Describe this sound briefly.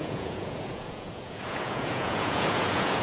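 Heavy sea surf.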